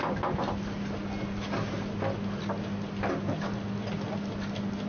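A steady low hum, with a few short knocks and clicks from handling close to the microphone, several in the first half second and single ones about two and three seconds in.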